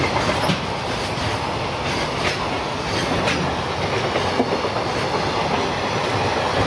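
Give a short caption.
EF210 electric freight locomotive and its train of container wagons passing on the line.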